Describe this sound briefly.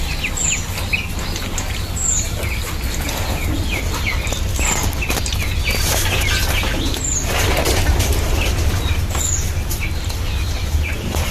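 Ducklings peeping faintly over a steady low rumble.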